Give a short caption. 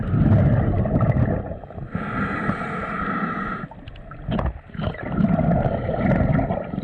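Scuba regulator breathing heard underwater.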